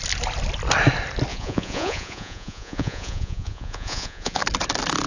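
Rowing a small boat: the oars dip and knock, and water splashes, over a steady low rumble. Sharp clicks come more often near the end.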